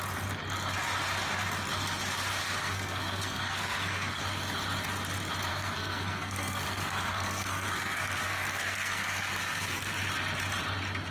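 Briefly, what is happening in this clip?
Small battery-powered motors and plastic gears of toy trains whirring steadily as the trains run along plastic track, with a constant low hum beneath.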